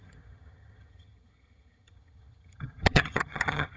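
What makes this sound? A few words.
snowmobile engine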